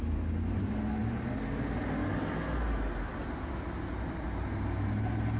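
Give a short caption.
Street traffic at a city intersection: a steady rumble of passing cars.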